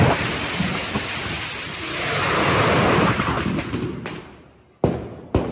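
Kerala temple fireworks (vedikkettu): a dense crackling barrage that dies away over about four seconds. It is followed by two sharp bangs about half a second apart, each ringing off.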